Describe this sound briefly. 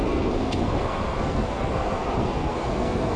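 Riding noise from an electric bike on the move: wind buffeting the microphone over a steady road rumble.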